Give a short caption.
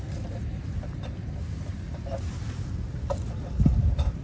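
Firewood crackling as it burns in a small Soomloom MECA wood stove: scattered sharp pops and clicks over a steady low rumble.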